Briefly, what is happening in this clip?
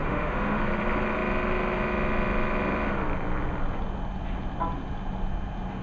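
Low steady hum.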